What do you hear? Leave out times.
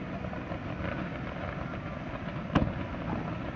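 Fireworks display.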